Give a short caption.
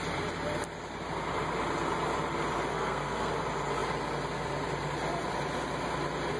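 John Deere tractor's diesel engine running steadily, heard from inside the cab while driving.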